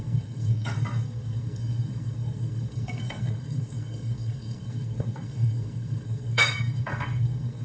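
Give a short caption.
A metal spoon clinking against spice jars and a pot as spices are spooned into tomato sauce: a handful of sharp, scattered clinks and light scrapes over a steady low hum.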